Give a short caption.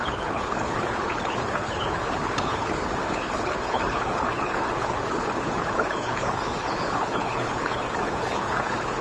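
Shallow rocky creek running over stones, a steady rushing babble of water.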